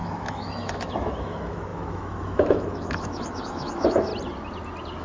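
Ambience on a small fishing boat: a steady low hum with a few soft knocks, two of them louder about two and three and a half seconds in, and a quick run of high chirps in the middle.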